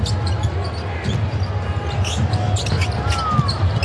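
Live basketball game sound on a hardwood court: a ball being dribbled, with scattered short knocks over a steady arena crowd murmur. A brief sneaker squeak comes about three seconds in.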